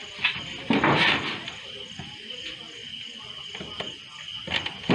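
Night insects chirping steadily: a constant high buzz with a faint, evenly pulsing trill above it. Two louder knocks and rustles break in, one about a second in and one near the end.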